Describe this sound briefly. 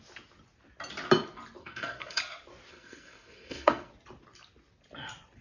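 Spoons and chopsticks clinking and scraping against ceramic bowls as two people eat curry and rice.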